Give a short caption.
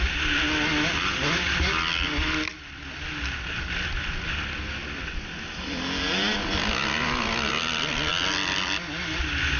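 Motocross bike engine heard from the rider's own machine, revving up and down as the throttle opens and closes through the gears.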